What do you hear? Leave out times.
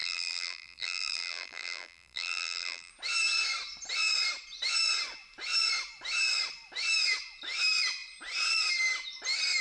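Lesser spotted eagle calling in a long, even series of short, high, repeated notes.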